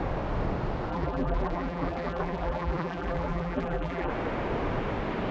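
Ocean surf washing steadily, an even hiss of breaking waves with no distinct single wave standing out.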